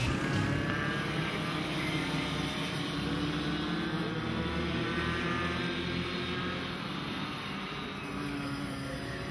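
Several racing go-kart engines running hard around a circuit, a high whine whose pitch keeps rising and falling as the karts accelerate and back off.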